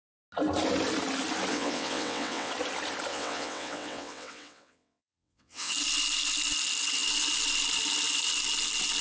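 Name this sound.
toilet flush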